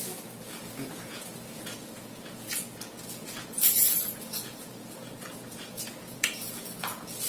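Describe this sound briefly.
Close-up eating sounds: chewing crunchy salad, and a fork clicking and scraping in a plastic container, in short scattered clicks and crackly stretches over a steady low hum.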